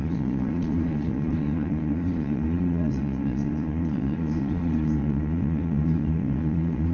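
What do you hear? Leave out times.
Inside a Class 158 diesel multiple unit under way: the underfloor diesel engine drones steadily over the rumble of wheels on rail.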